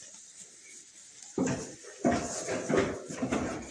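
Hay rustling and crunching as a goat pulls at it and eats close to the microphone, starting about one and a half seconds in after a quiet start.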